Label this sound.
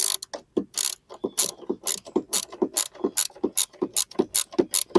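ratchet wrench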